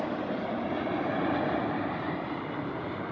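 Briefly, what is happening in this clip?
A formation of jet aircraft flying past overhead.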